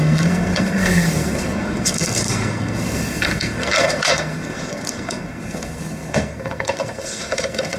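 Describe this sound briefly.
Irregular small clicks, taps and knocks of hands and a screwdriver working on the plastic case of a Philips D6350 cassette recorder.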